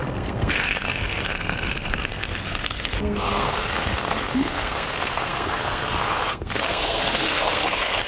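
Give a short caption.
Aerosol whipped-cream can spraying into a mouth.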